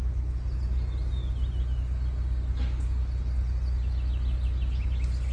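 Steady low hum of a VR Sr1 electric locomotive, with a small bird chirping in quick runs twice over it.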